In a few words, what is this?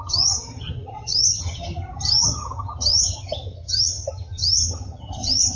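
bird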